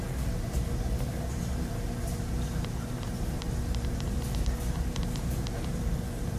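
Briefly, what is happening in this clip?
Saltwater reef aquarium equipment running: a steady low rumble of pumps and circulating water with a faint, even electrical hum.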